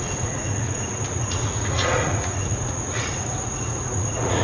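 Steady, high-pitched chirring of insects, likely crickets, over a low hum, with faint rustles of masking tape being pressed onto a wooden frame about two seconds in and near the end.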